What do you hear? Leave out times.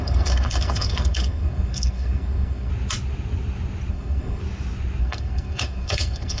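Light, scattered clicks and taps of a precision T5 Torx screwdriver backing out the small speaker screws of a MacBook Pro and the screws being set down, over a low steady hum.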